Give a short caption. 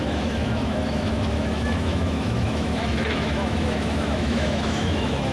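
Small boat outboard motors running steadily on the water, with people's voices in the background.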